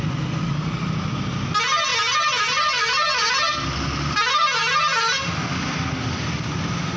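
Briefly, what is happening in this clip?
Two blasts of a vehicle horn with a rapidly warbling pitch.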